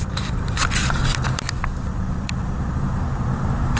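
Handling noise from a handheld camera moved close over a dryer: a low rubbing rumble with a few sharp clicks, the loudest right at the end.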